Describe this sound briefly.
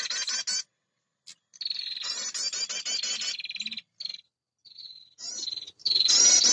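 Lure recording of a female perenjak's call.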